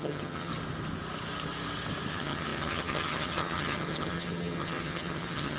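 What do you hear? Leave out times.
Small fuel-injected Honda motor scooter engine running steadily while riding slowly, with road and wind noise over it.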